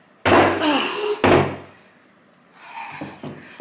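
Two loud thuds about a second apart, as a wooden dining chair is moved and knocks against the table, followed by softer handling sounds near the end.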